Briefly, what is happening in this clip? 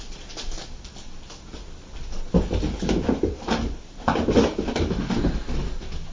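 A cat scrambling and running on carpet.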